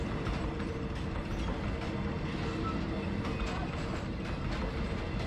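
Passenger train cars rolling past at close range: a steady rumble of the wheels on the rails with scattered clicks and clatter, and a faint steady hum underneath.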